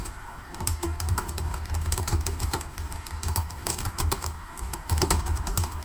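Typing on a computer keyboard: a quick, irregular run of key clicks, over a steady low hum.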